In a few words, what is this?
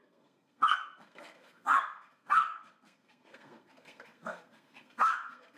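dog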